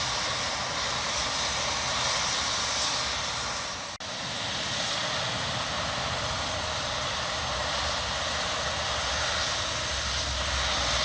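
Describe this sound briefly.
AgustaWestland AW139 helicopter's rotor and twin turbine engines. First the rotor beats as it hovers low to land.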